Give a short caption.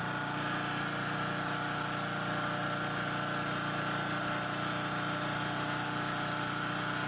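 Small gasoline engine running steadily.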